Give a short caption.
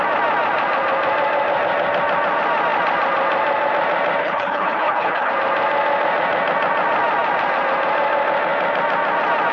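Soundtrack of a performance film played over the hall's speakers.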